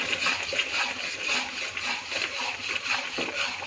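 A metal spatula stirring thick, bubbling sauce in a wok on the stove, with a steady sizzle and crackle.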